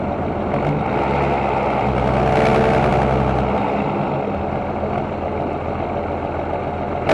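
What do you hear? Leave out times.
John Deere 6820 tractor's diesel engine running.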